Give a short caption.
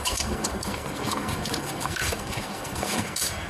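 Scattered clicks and knocks of tools on metal while the thermostat housing is being bolted in place.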